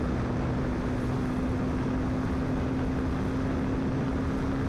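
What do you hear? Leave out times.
Royal Enfield Himalayan 452's single-cylinder engine running steadily at high revs at flat-out expressway speed.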